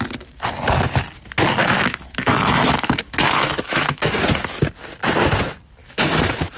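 Footsteps crunching through snow at a steady walking pace, a crunch every second or so.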